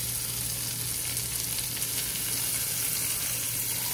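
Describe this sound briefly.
Prime top sirloin steak sizzling in hot fat in a cast iron skillet, a steady frying hiss.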